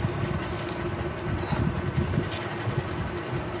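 A hand squeezing and kneading a moist, sticky noodle-and-gram-flour pakora mixture in a bowl, binding it with a little water: soft, irregular squelching, over a steady low hum.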